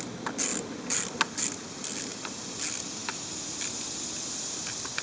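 Light metallic clicks and taps of bolts and hardware being fitted by hand into the fan hub on a new fan clutch, the sharpest about one and a half seconds in, over a steady low background hum.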